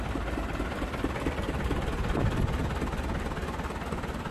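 Vintage Hindustan tractor's diesel engine running steadily at low speed, its firing beats heard as a regular low throb, with one sharp thump about two and a half seconds in.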